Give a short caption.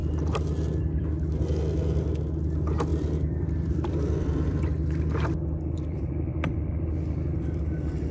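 Boat engine running steadily with a low hum, with scattered light clicks and scrapes from a gill net being handled.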